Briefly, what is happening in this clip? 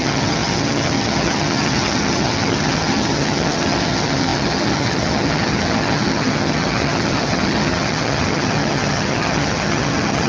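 Steady rush of a swollen, silt-laden mountain river in flood, fast muddy water running over rocks and boulders.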